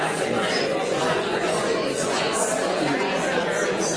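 Many overlapping conversations in a large room, a steady hubbub of people talking in pairs at the same time.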